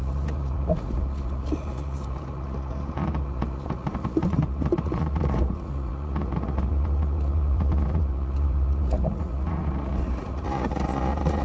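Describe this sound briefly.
Camper van driving slowly over a rough, rocky dirt track, heard from inside the cab: a steady low rumble with frequent knocks and clattering as the van jolts over the ruts.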